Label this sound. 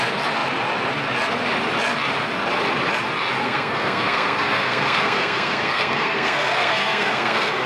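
race car engine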